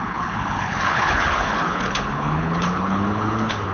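Road traffic: a car's engine note rising steadily in pitch over the second half, over a steady road hum, with a brief rush about a second in as the time-trial bicycle passes close by. A few sharp clicks in the second half.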